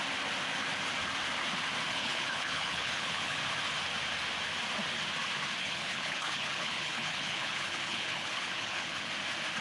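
Hornby 00 gauge model train running along the track: a steady rolling rattle of small metal wheels on the rails, with one sharp click about six seconds in.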